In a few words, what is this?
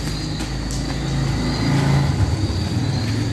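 engine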